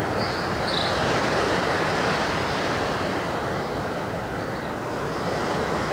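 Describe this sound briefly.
Steady rushing outdoor background noise, like wind.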